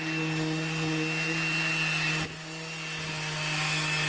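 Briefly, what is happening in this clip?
DeWalt random orbit sander running against a painted boat deck edge: a steady motor hum with a high thin whine over a sanding hiss.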